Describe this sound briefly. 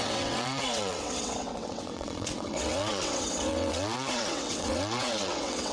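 Petrol pole saw pruning eucalyptus branches.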